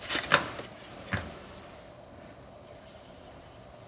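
Cardstock being handled: a couple of brief, soft paper rustles and a short tap in the first second and a half, then only faint room quiet.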